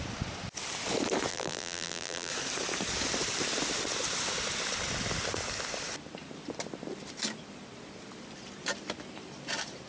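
Water from a garden hose spraying onto the soil floor of a dug trench, a steady hiss and patter that cuts off about five and a half seconds in. After that come a few separate sharp knocks.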